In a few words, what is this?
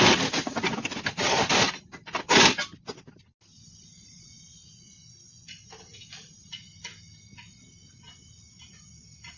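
scraping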